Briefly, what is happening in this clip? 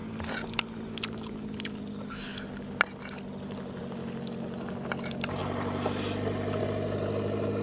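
An engine runs steadily in the background.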